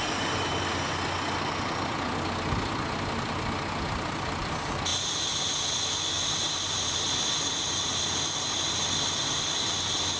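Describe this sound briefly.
The Shikoku Mannaka Sennen Monogatari diesel tourist train rolls slowly alongside the platform.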